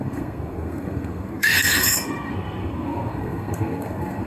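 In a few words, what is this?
spoon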